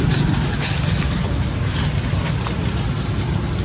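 Steady outdoor ambience: wind rumbling on the microphone under a constant high-pitched hiss, with a few faint rustles about a second in.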